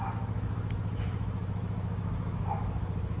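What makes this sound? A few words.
boat engine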